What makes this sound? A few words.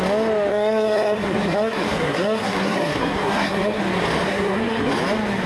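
motorcycle engines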